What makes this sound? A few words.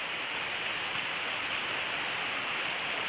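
stream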